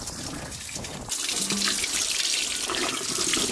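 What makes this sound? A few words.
running water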